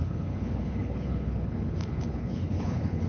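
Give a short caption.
Steady low rumble of city street traffic, with a few faint clicks and ticks over it.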